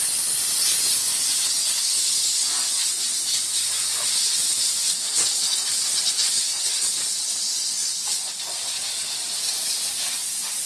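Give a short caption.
Steam washer gun spraying hot water and steam into a car's engine bay.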